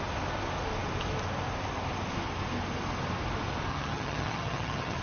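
Steady background noise with a constant low hum.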